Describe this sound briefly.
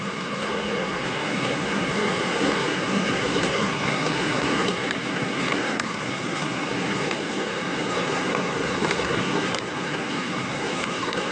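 Karara Mining magnetite ore wagons rolling steadily past at a level crossing: a continuous rumble and clatter of steel wheels on rail, heard from inside a car.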